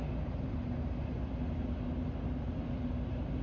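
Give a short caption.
Sanyo Shinkansen bullet train running at speed, heard from inside the passenger car: a steady rumble and rush of running noise.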